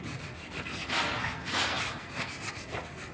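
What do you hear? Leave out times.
Hand sanding of body filler with a sanding block.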